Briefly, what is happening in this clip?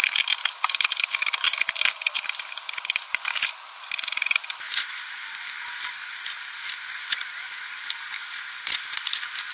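Scissors snipping through a card template: an irregular run of short, crisp cuts and crackles, thinning out later.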